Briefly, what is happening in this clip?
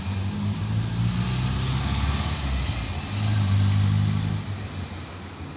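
Cars driving past on a street, engines and tyre noise.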